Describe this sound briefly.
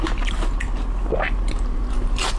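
Close-miked biting and chewing of large whole prawns, with shell crunching and many sharp wet clicks.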